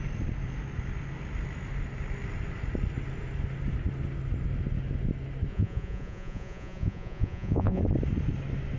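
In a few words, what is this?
combine harvester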